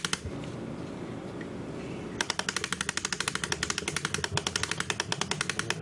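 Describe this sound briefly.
Rapid clicking of an Ollie mainspring winder's ratchet as its crank is turned, winding a Schatz 400-day clock's mainspring tight.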